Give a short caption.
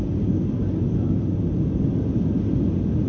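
Airbus A320 cabin noise during the climb after take-off: the engines and rushing air make a steady, heavy low rumble that does not change.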